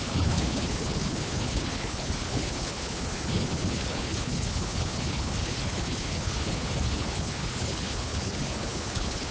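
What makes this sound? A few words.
rain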